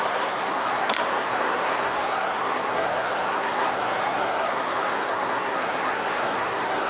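Steady wash of water moving against a small fishing boat, an even hiss, with one sharp click about a second in.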